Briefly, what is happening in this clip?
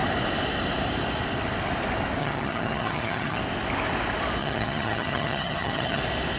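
Distant harbour tugboat passing.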